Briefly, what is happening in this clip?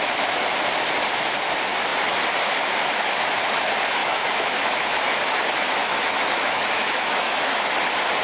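Heavy rain pouring down steadily, an even unbroken hiss.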